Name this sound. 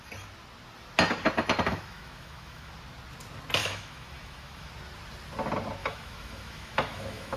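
air hammer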